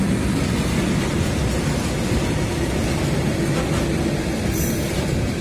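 Freight train of open high-sided wagons rolling past, a steady low rumble of wheels on the rails.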